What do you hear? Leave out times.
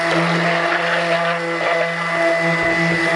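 Waring immersion (stick) blender running steadily with a motor whine, blending lye solution into soap-making oils for cold process soap.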